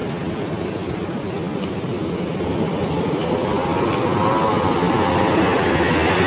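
Road traffic passing on a city street, a steady noisy hum that grows louder over the second half as a vehicle approaches.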